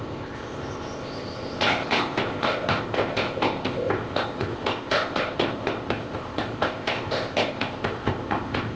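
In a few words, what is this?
hand tool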